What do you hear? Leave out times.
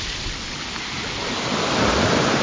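Small waves breaking and washing up a pebble beach.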